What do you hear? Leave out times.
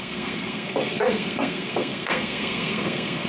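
Mushrooms frying in butter in a skillet on a hot plate, sizzling softly while a wooden spoon stirs them, knocking against the pan a few times.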